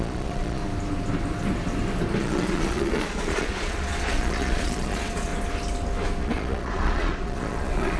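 Running noise of an EP3D electric multiple unit heard from inside its toilet compartment: a steady low rumble with a thin constant hum above it and scattered light knocks.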